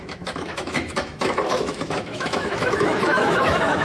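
Rapid, irregular clicking and clattering, like a small mechanism or objects being worked by hand, growing denser and louder toward the end.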